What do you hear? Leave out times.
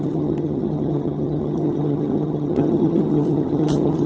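Steady cabin drone inside a Boeing 737-300 airliner, from a seat over the wing: the CFM56 engines and airflow during descent.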